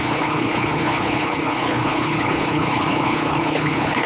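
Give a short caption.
Steady mechanical hum of a running motor, even in pitch and level, with a few faint clicks and knocks from handling.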